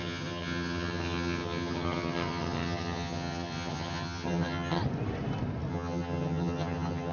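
A steady engine hum made of several held tones, with faint talk over it. About four seconds in it cuts abruptly to a louder, rough, low running sound of a boat's engine under way on the water.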